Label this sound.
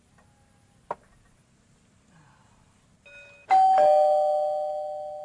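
chime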